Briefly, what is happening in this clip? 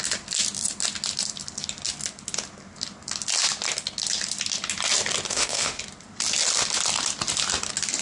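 Foil Pokémon booster pack wrapper crinkling in the hands as it is torn open.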